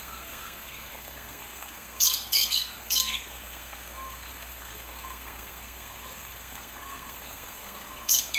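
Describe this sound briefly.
Hill partridge (puyuh gonggong) calling.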